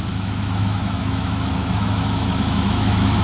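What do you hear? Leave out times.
Engines of heavy multi-axle military trucks running as the vehicles move over snow: a steady low drone whose sound changes abruptly several times, with the shots.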